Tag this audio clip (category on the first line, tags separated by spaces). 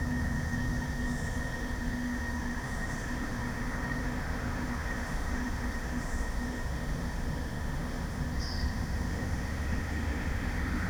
Soundscapes > Nature
artistic-intervention soundscape modified-soundscape alice-holt-forest data-to-sound Dendrophone phenological-recording raspberry-pi nature field-recording weather-data sound-installation natural-soundscape